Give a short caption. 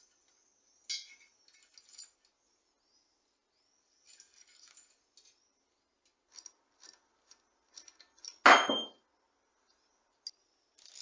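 Hand work on an old bicycle's metal parts: scattered small clicks, taps and clinks as the headlamp is taken apart.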